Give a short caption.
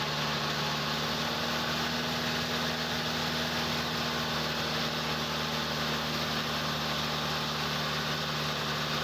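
Boat engine running at a steady pitch under way, with water rushing and splashing past the hull.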